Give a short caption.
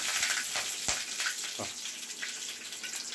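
Hot oil sizzling in a pan as a ground onion, tomato and green chilli paste goes in.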